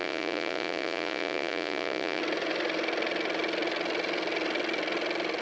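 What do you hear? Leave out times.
A steady, unchanging machine-like drone with a constant hum running through it.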